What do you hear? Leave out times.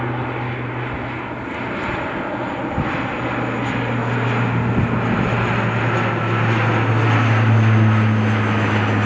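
Four-engine C-130J Super Hercules turboprop transport flying overhead, a loud steady propeller drone with a low hum that builds gently.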